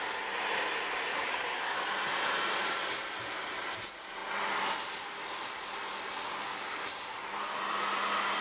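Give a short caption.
Electric drill spinning a 120-grit abrasive flap wheel against the rusty steel head of a sledgehammer, sanding the rust off.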